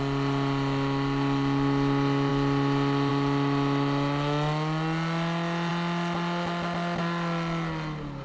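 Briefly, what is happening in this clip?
Portable fire-pump engine running hard, driving water through the attack hoses.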